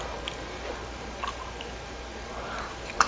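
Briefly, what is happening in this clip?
Close-miked chewing and biting: irregular small clicks, smacks and crunches of a mouth eating fried fish and rice by hand.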